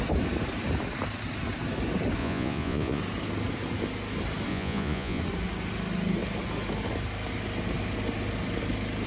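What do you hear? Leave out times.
Street ambience with the low, steady hum of a motor vehicle engine.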